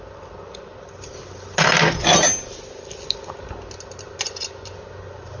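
Metal tools clattering against a lock cylinder: a short burst of metallic clinks about one and a half seconds in, then scattered light clicks as the parts are handled.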